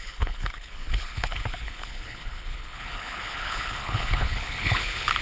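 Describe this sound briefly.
Water splashing and rushing around a waveski as it is paddled onto a wave and rides it.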